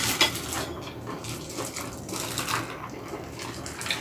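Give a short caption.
Close-up slurping and sipping in several short, noisy pulls: grapefruit ade drawn up through a straw.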